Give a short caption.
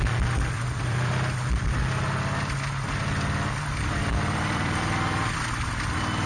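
Cheetah race car's engine running under load, heard from the cockpit.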